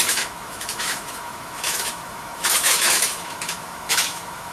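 A spoon scraping and clinking against a bowl as a thick vegetable curry is stirred and served, in five or six short, separate scrapes.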